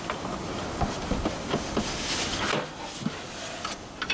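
Scattered light knocks and clicks as hands shift and handle the plastic casing of a Honda EU2000i generator, with one sharper knock a little under three seconds in. A rushing noise starts just before the end.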